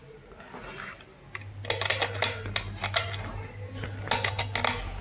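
Quick, irregular clicks and taps, in two clusters about two and four seconds in, from fingers handling and tapping a car subwoofer's textured basket and terminals, over a low steady hum.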